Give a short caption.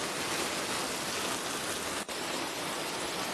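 Steady heavy rain.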